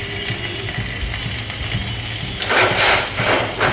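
Ginger-garlic paste frying in hot oil in a wok: a faint steady sizzle, then several short, louder hissing spurts in the last second and a half.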